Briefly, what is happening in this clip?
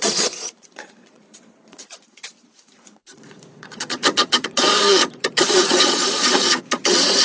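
Cordless drill boring holes into the hardwood of a table frame.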